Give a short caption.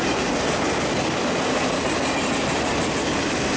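CSX freight train's tank cars and boxcars rolling past at speed: a steady, loud rumble of steel wheels on rail with clickety-clack over the rail joints, mixed with the hiss of heavy rain.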